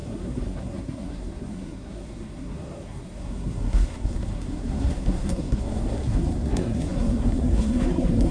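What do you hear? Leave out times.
Cabin noise of a Boeing 737 airliner during its landing rollout.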